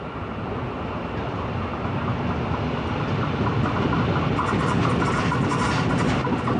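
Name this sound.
freight train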